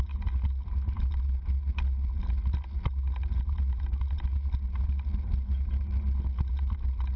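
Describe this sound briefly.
Riding noise picked up by a stem-mounted GoPro HD on a mountain bike descending a dirt trail: a steady deep rumble from wind and tyres on the dirt, with frequent small rattles and knocks from the bike over bumps.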